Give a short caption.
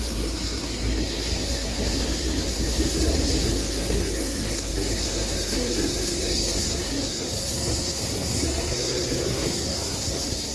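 Town street traffic: a steady low rumble of motor vehicles with engines running, and no single sound standing out.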